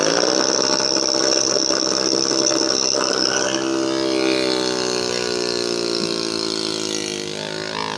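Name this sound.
model engine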